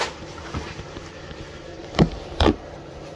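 Two loud, sharp knocks about half a second apart, after a couple of fainter clicks.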